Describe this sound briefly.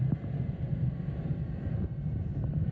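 Cessna Citation XLS heard from inside the cockpit during landing as it reaches the runway: a steady low rumble of the airframe and wheels with a faint steady whine above it.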